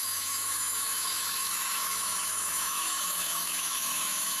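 DeWalt handheld circular saw running steadily while it rips through a sheet of plywood. It is switched off right at the end and begins to wind down.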